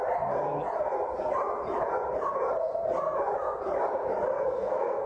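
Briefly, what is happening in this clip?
Many shelter dogs barking at once in their kennels, an unbroken din of overlapping barks.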